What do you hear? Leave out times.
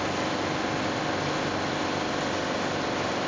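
A foundry's centrifugal casting machine spinning with a steady, loud mechanical drone. A couple of faint steady tones run through it while molten steel is poured from a bottom-pour ladle into the spinning mould.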